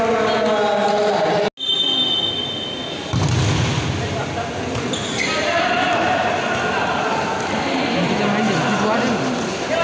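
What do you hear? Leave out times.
Spectators shouting and calling out in an echoing sports hall, with thuds of a futsal ball being kicked and bouncing on the hard court.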